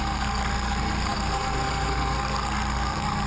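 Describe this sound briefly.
Align T-Rex 550E electric RC helicopter heard from its onboard camera.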